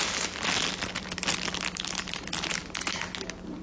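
Clear plastic bag around a paint-by-number kit crinkling as it is handled, in irregular rustles that thin out near the end.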